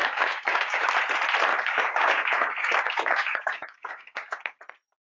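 Audience applauding, the dense clapping thinning to a few scattered claps and stopping about five seconds in.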